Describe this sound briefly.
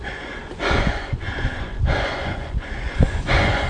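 A mountain biker's heavy, rhythmic panting.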